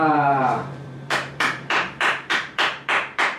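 Hand clapping in a steady, even beat, about three claps a second, starting about a second in: applause at the end of a flamenco guitar and dance piece.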